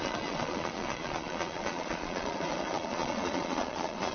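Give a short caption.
Freight train wagons rolling past close by: a steady rumble with the clatter of wheels over the rail joints.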